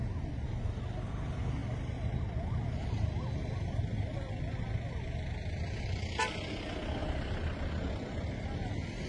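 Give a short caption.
Outdoor traffic ambience.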